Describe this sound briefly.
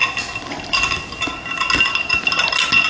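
Ice cubes clinking inside a stainless-steel insulated tumbler as it is handled.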